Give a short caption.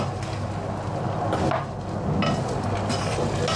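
Wooden spatula stirring chopped cauliflower and potato in a saucepan: a rustling, scraping mix, with several sharp knocks of the spatula against the pan.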